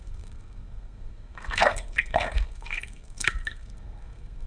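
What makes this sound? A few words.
water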